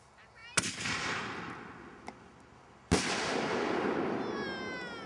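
Consumer fireworks going off: two sharp bangs about two and a half seconds apart, each followed by a long fading rush of noise, with a small pop between them and a falling whistle near the end.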